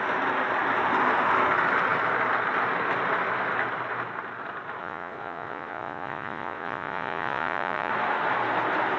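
1936 Marx 0-4-0 tinplate toy train with its tin cars running around an O-gauge track loop, making a steady rolling noise. It is loudest about one and a half seconds in, dips for a few seconds as the train moves to the far side of the loop, then rises again.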